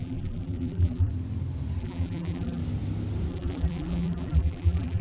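A steady, loud, low engine-like rumble with a hiss above it.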